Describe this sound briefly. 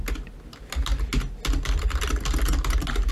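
Typing on a computer keyboard: a run of quick key clicks with a couple of brief pauses.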